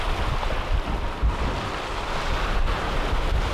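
Wind buffeting the microphone in gusts over the steady rush and splash of choppy open-sea waves.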